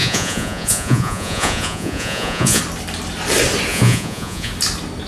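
Wet eating sounds from eating rice and dal by hand: chewing, mouth smacks and fingers squishing soaked rice, as short separate noises about once a second.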